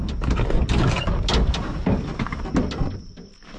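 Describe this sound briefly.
Pickup truck door being unlatched and opened as someone climbs out of the cab.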